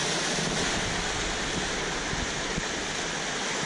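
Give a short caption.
River rapids: fast white water rushing over rocks in a steady, continuous wash.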